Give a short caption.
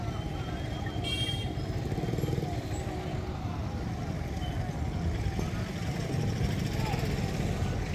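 Police siren yelping in fast, repeated sweeps over loud street noise of engines and traffic.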